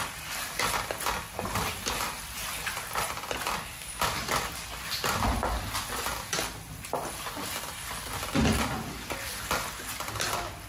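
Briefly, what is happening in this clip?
Mushrooms and meat simmering in sauce in a frying pan: the sauce bubbles and sizzles, with irregular pops and crackles over a steady hiss.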